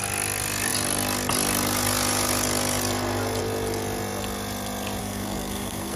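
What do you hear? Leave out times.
Nespresso capsule coffee machine's pump buzzing steadily as it brews, with coffee streaming into a stainless steel mug.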